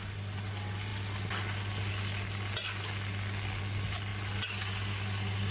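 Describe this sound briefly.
Water spinach sizzling as it is stir-fried in an aluminium wok, tossed with a metal spatula that scrapes against the pan a few times. A steady low hum runs underneath.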